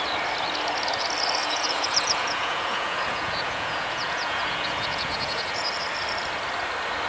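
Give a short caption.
Distant Boeing 757 with Rolls-Royce RB211 turbofans rolling out on the runway after landing.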